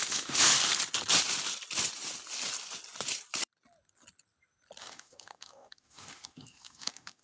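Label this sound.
leaf rustling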